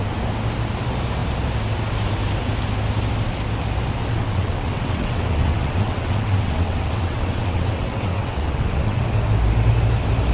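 Open-top Mustang convertible on the move: steady wind rush over the open cabin and microphone, with a low rumble of engine and tyres on the road. A faint tone rises slowly near the end.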